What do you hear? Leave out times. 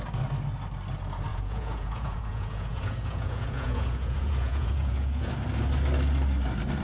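Jeep Cherokee XJ with a snowplow pushing snow up a driveway in four-wheel drive, its engine working under load.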